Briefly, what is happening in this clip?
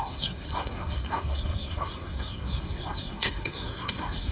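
Free-ranging chickens clucking, with many short high chirps running throughout. A few sharp single clinks stand out.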